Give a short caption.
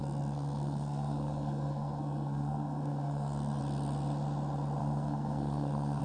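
Mahindra tractor's diesel engine working under load as it drives steel cage wheels through puddled paddy mud.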